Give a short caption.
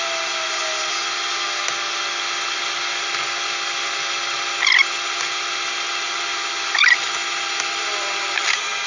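A fume extractor fan on flexible ducting runs steadily with a hum and hiss while header pins are soldered by hand. A few short taps and clicks come at intervals.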